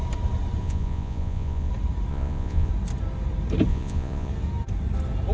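A car's engine and rolling noise, heard from inside the cabin as a steady low rumble while the car pulls forward at low speed, with a few faint clicks.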